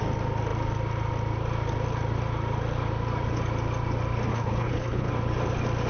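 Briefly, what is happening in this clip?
Motorcycle engine running steadily under way, heard from the bike.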